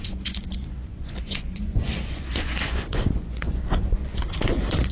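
Light, irregular plastic clicks and taps from a hinged lid on a small plastic eraser case being flipped open and the eraser inside being handled.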